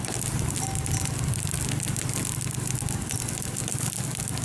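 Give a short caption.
Dry rice straw burning in an open pile, crackling with many sharp, irregular pops over a low steady hum.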